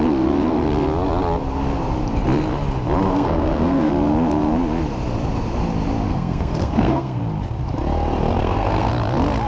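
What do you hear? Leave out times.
Motocross bike engine heard up close from the bike, revving up and falling back again and again as the rider accelerates, shifts and brakes around the track.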